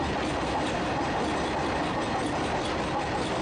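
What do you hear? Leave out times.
Long freight train of open-top wagons rolling past right alongside: a steady, loud noise of steel wheels running over the rails, with no change in level.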